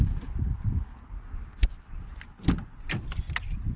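A car door being opened: several sharp clicks from the latch and handle, after a low rumble in the first second.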